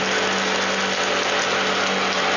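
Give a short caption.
Minced-meat kebabs sizzling over a charcoal grill, a crackling hiss, over a steady machine hum.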